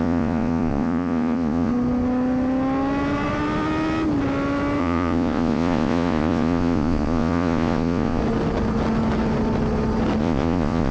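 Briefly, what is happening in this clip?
Kawasaki Z900's inline-four engine pulling hard at highway speed, its pitch climbing as it revs and dropping at upshifts, over steady wind rush.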